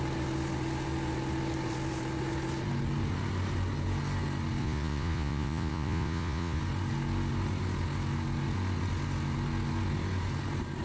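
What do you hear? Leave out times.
Small petrol engine running steadily.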